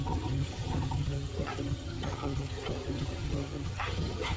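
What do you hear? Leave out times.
Meatballs sizzling in a frying pan, with a metal spoon clicking and scraping against the pan again and again as they are turned.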